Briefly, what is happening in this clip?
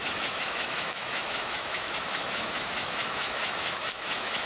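Spirit Sun multi-effect firework wheel burning: a loud steady hiss of spraying sparks with a fast, even pulsing.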